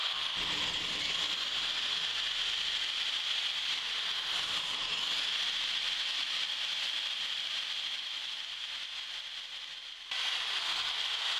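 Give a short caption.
Corded electric drill running steadily as its bit drills holes through a glass block window.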